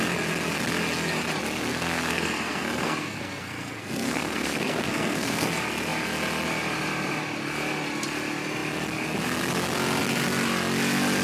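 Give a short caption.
Yamaha Rhino side-by-side's single-cylinder four-stroke engine driving hard on a dirt trail.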